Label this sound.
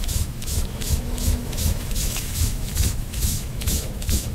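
scraping tool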